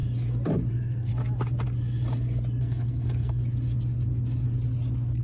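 Plastic worm containers being handled in a refrigerated bait cooler: a clunk about half a second in and a few light clicks, over a steady low hum.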